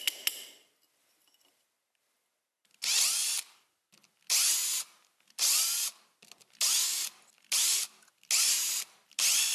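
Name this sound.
power drill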